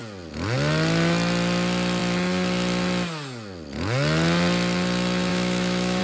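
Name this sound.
brush cutter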